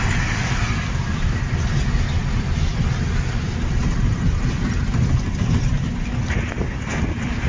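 Inside the cab of a moving truck at highway speed: steady engine drone with road and wind noise, and a few light knocks near the end.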